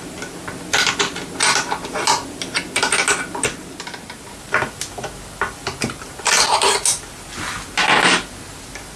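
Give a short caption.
Small metal parts on a mini lathe's power-feed cut-off stop being handled and adjusted: irregular metallic clicks and clinks in scattered clusters.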